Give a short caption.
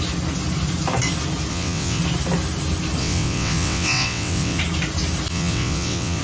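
Metal spoon stirring sliced tomatoes in a ceramic bowl, with a few sharp clinks of spoon and dishware.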